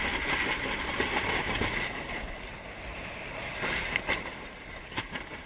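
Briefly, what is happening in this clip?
Water rushing and splashing along the hull of a 470 sailing dinghy under way, with wind noise on the microphone.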